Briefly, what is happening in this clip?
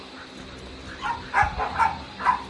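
Dogs at rough play, giving short high calls in three clusters.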